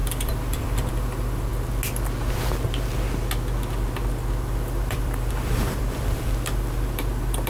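Flush side cutters snipping the excess wire leads off freshly soldered resistors on a circuit board. It sounds as a string of short, sharp clicks, the loudest about one and a half seconds in, over a low steady hum.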